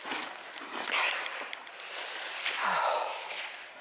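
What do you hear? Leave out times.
Handling noise as a walker climbs over a field gate.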